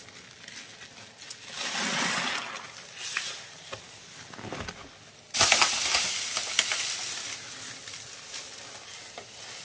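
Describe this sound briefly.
Gloved hands squeezing and squishing sponges soaked in wet, bubbly paste: a string of separate wet squelches.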